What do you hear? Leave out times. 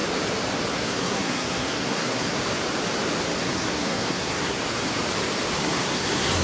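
Waterfall plunging into its rock pool close by.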